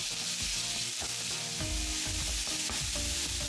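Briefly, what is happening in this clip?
Minced garlic and onion sizzling in oil and butter in a nonstick frying pan, stirred with a wooden spatula that scrapes and knocks against the pan.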